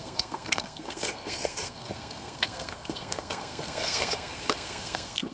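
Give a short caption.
Close-miked eating: several people chewing braised chicken drumsticks.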